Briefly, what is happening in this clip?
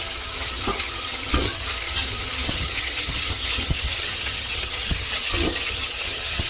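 Chopped onions frying in hot oil in an aluminium pressure cooker: a steady sizzle, with a few short taps and scrapes of a metal spatula stirring them.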